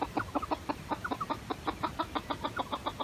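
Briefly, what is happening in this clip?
Wild junglefowl clucking faintly.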